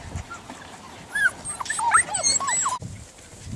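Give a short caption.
Golden retriever puppies whimpering and yelping in short, high, arching cries.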